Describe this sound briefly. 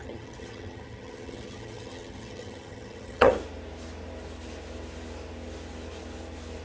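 A cloth rubbing over a wooden chair seat wet with finish restorer, a soft steady rub.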